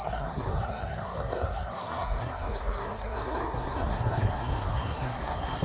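Crickets trilling steadily in a high, finely pulsed chirr, faint, over a low rumble of wind on the microphone.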